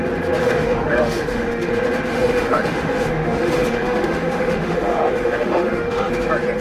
Corniglia, in front of restaurant Cecio - transporting contaprtion
recording of a simple transporting vehicle moving on a single rail. basically a motor that tows two carts. such contraptions are used commonly in this area by vineyard workers and construction workers to transport tools, materials and grapes up and down the hill. you can see it when you switch to street view. around 1:00-2:15 I recorded the resonating cover of the transporter. although the machine was already quite away the metal box was ringing, induced by the throbbing rail. later an excited american guy talking about the device, giving a thorough explanation how this machine works to his wife.
Corniglia, La Spezia, Italy, 4 September 2014